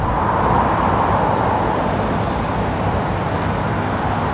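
A steady, even rushing noise with no distinct events, cutting off sharply at the very end.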